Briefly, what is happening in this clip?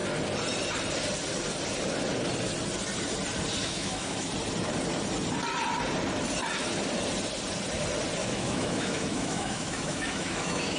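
Steel being arc-welded with wire-feed welders: a steady crackling hiss, with a few sharp metal knocks.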